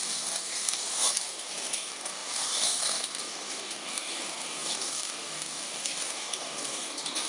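Steady outdoor background hiss with scattered short crackles and rustles.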